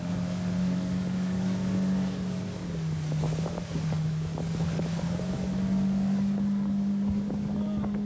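Panga's outboard motor running under way, its pitch dropping about two and a half seconds in and rising again a couple of seconds later as the throttle changes, with wind noise and water knocking against the hull.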